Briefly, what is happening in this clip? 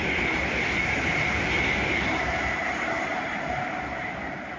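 An electric multiple-unit passenger train passes close by at speed.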